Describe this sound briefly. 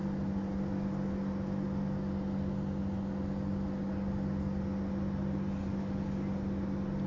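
Steady hum inside a Transperth A-series (Walkers Limited) electric multiple unit: a constant low tone with a fainter higher tone over a soft even rumble, holding the same pitch throughout.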